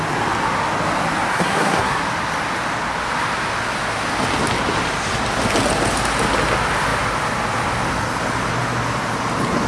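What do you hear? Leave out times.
Road traffic: cars passing on the street beside the rail line, a steady wash of engine and tyre noise that swells and fades as vehicles go by.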